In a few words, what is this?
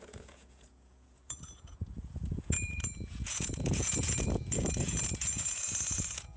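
impact wrench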